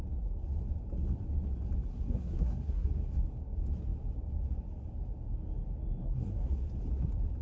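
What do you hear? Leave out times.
Steady low rumble of a car driving over an unpaved dirt road, heard from inside the cabin, with a few sharp clicks from the road surface.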